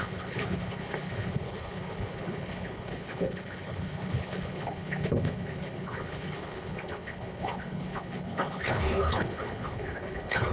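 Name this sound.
wind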